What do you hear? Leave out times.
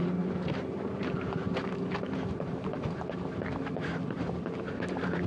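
Footsteps of a person walking on a path.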